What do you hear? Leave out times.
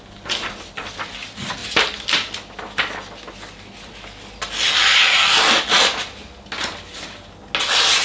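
A sheet of printed paper being sliced through by a freshly sharpened Global chef's knife held against the edge in the air, a paper-cutting test of sharpness.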